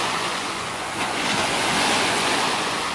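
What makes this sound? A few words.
water waves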